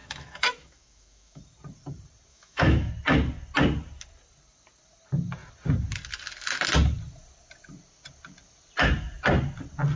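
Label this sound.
hammer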